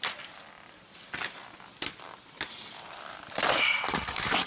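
Metal clinks and knocks from handling a motorcycle steering stem and its head bearing on a workbench: a few separate clicks, then a loud burst of clattering with brief ringing near the end as the stem is picked up.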